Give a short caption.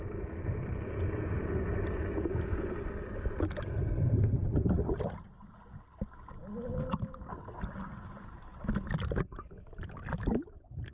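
Underwater scuba breathing: a regulator hissing.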